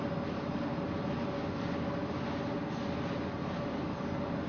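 Steady background machine noise, a constant rumble with a held mid-pitched hum through it.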